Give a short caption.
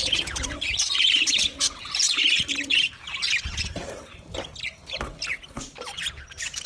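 A flock of budgerigars chattering, with many high chirps and warbles overlapping.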